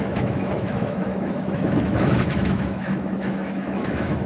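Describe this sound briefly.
Bus engine running steadily while the bus drives along a highway, heard inside the driver's cab as a constant drone over road noise and small rattles.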